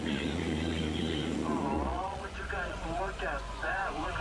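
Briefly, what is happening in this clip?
Jungle Cruise tour boat's motor running with a steady low drone, voices faint over it.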